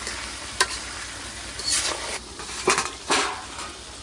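Metal spatula stirring chunks of duck meat and potato in a wok, scraping and knocking against the pan: four sharp clinks spread over the few seconds, over a low steady hiss.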